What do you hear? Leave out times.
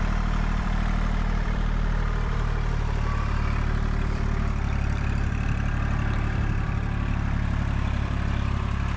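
Compact tractor engine running steadily at a constant speed.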